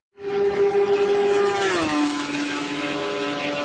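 Race car engine holding a steady high note, which drops quickly to a lower note about halfway through, as when a car passes, then holds and fades away.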